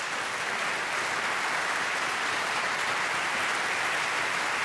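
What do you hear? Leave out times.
Concert audience applauding: a few first claps.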